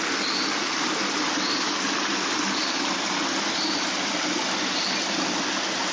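Steady forest ambience: an even background hiss, with a faint high chirp repeating about once a second.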